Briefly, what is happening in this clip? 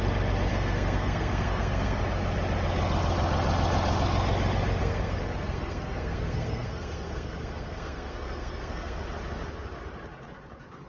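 Large stationary engine of an old sawmill's power unit running steadily.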